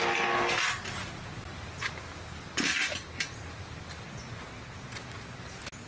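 Stainless steel bowl set down on a concrete slab with a metallic clang that rings briefly, followed by a second clank about two and a half seconds in as a metal tray of food is put down. A few light clicks near the end.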